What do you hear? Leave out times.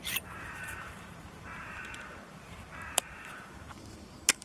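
Flint being struck with a C-shaped carbon-steel fire striker.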